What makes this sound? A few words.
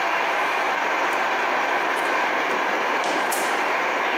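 applause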